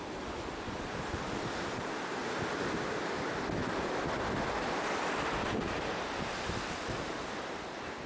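Ocean surf breaking and washing up the beach, swelling to a peak about halfway through and easing off, with a stiff wind buffeting the microphone in low rumbles.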